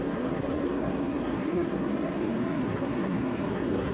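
Scania K230UB bus's rear-mounted engine running steadily as the bus cruises, heard from inside the passenger cabin along with road noise.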